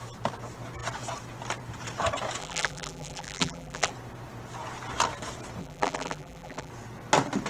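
Small cardboard trading-card box being handled and opened with gloved hands: scattered faint taps, scrapes and rustles over a low steady hum.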